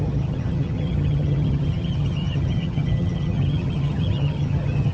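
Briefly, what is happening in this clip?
A flock of birds calling: many short, overlapping calls over a steady low rumble.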